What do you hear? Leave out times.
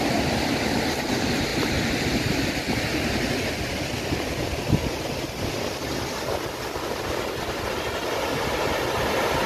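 Water spilling over the gates of a river weir on the Meuse.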